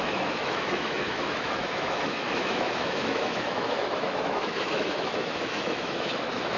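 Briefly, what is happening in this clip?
Passenger cars of a steam excursion train rolling past close by, wheels clattering steadily over the rail joints.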